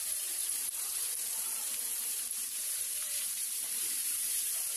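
Chicken pieces sizzling steadily as they fry in oil in a pan, with a few light clicks of a metal spatula turning them.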